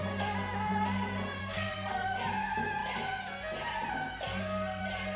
Cianjhen, Kaohsiung - traditional temple festivals
17 March 2012, ~17:00